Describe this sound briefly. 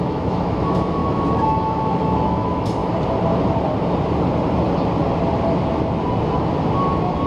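A passenger train's coaches roll along the station tracks with a steady rumble of wheels on rail.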